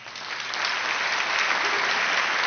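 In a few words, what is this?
applause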